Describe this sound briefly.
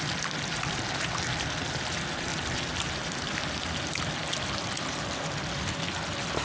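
Duck stir-fry sizzling steadily on a griddle pan over a gas camp stove, with sharp pops and crackles scattered throughout as the sauce cooks down.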